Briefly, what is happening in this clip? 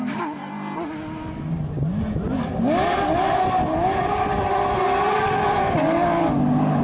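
Porsche 911 rally cars' flat-six engines at full throttle, several cars passing one after another. The engine note climbs and drops repeatedly through gear changes, swelling loud as each car goes by and falling away between them.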